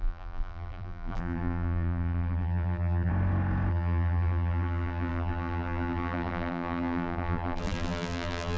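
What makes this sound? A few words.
outboard motor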